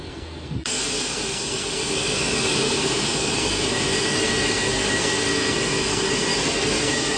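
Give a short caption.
Koleje Dolnośląskie multiple-unit train moving off with a low rumble and a whine rising in pitch, both fading as it draws away.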